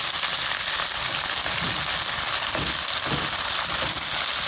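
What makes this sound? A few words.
stir-frying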